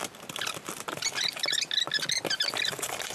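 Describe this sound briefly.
Cardboard and plastic packaging of a toy blaster box being cut open with scissors and pulled apart: scattered snips and clicks.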